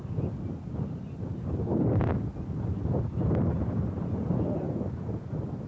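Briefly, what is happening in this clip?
Wind buffeting an outdoor microphone: a low, uneven rumble that swells and fades in gusts.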